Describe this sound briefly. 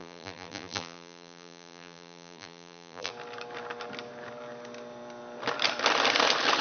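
Hand blender with its chopper attachment grinding chocolate discs and powder into a paste. A few clicks come first.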